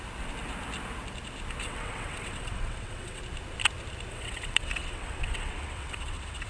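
Outdoor rumble of wind buffeting the microphone. A few sharp clicks come about three and a half and four and a half seconds in.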